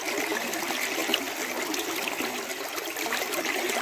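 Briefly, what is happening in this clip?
Shallow stream running over rocks: a steady trickling and splashing of water, light and even, with no deep rumble.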